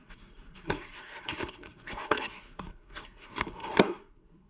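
A moulded paper-pulp egg carton being handled on a table: the lid closed and the carton moved, giving a run of scuffs, taps and light rustles.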